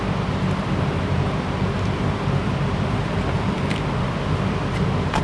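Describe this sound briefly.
Steady low hum and hiss of background noise.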